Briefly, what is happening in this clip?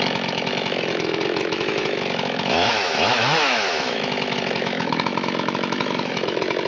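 Two-stroke chainsaw engine running.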